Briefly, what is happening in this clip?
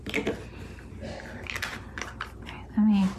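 A woman's voice muttering and half-whispering softly, with a few light clicks and taps in between.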